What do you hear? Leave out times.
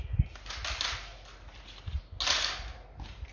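Sharp knocks and clatter of plastic and wooden toys being handled and set down on a table.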